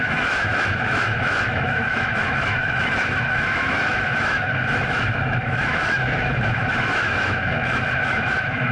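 Monster truck engine running loud and steady, heard close up from a camera mounted on the truck's chassis beside the front wheel, while the truck drives on dirt.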